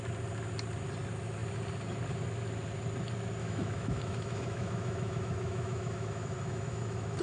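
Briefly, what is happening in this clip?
Small boat's engine idling steadily, with a few short knocks and scrapes.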